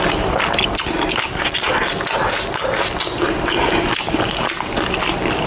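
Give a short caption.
Close-miked chewing of food, with many small, irregular clicks and crackles from the mouth.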